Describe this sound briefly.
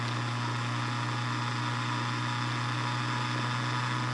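Engine of a moving road vehicle, heard from on board, running steadily.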